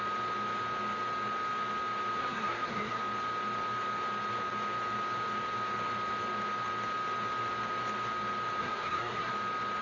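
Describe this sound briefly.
Milling machine with a 7/8-inch roughing end mill cutting an aluminum block: a steady machining whine with one strong high tone.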